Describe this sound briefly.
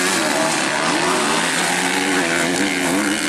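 Several 250cc motocross bikes racing together, their engines revving up and down over one another.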